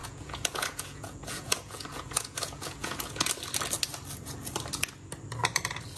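Scissors snipping and plastic spice sachets crinkling as they are handled and cut open: a dense, irregular run of sharp clicks and crackles.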